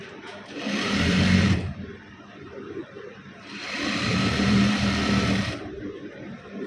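Industrial single-needle lockstitch sewing machine stitching a fabric pocket seam in two runs, about a second long and then about two seconds long, with a pause between while the cloth is repositioned.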